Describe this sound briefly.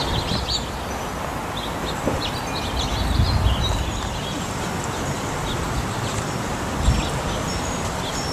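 Outdoor garden ambience: small birds chirping and twittering on and off in the background over a steady hiss, with a few low bumps.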